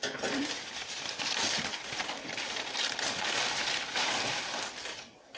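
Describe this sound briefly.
Handling noise of a phone being positioned and set up.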